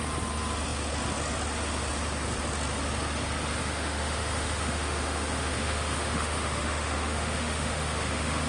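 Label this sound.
bulldozer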